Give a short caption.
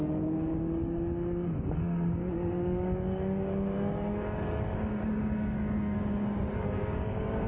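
Sport motorcycle engines running at speed on a winding road, the engine note rising and falling several times as the throttle is rolled on and off through the bends, over a steady rush of wind noise.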